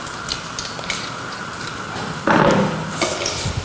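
Dried chiles de árbol frying in hot lard in an enamel pot: a faint, steady sizzle with a few light crackles, and one brief louder sound about two and a half seconds in.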